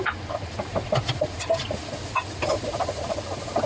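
Wooden spatula scraping and tapping against a nonstick wok while sliced onions are stir-fried, making a string of irregular scrapes and light knocks over a low steady hum.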